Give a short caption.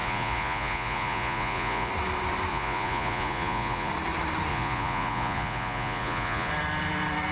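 125cc racing motorcycles at full throttle on a circuit. The engines climb in pitch and drop back again and again as the riders shift up through the gears.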